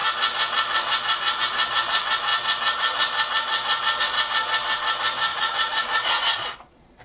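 Hamilton Beach Smooth Touch electric can opener running as it cuts around the side seam of a 15-ounce can, a steady motor sound with a fast even pulsing. It stops about six and a half seconds in, and a single sharp click follows a moment later.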